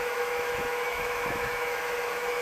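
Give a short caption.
15-amp battery charger humming steadily while charging a car battery: an even electrical hum with a steady mid-pitched tone.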